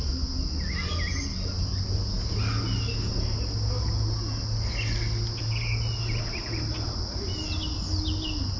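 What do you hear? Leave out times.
A steady, high-pitched insect chorus, with scattered bird chirps and a low steady rumble underneath.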